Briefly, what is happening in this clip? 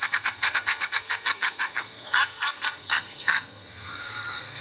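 Common shelduck calling.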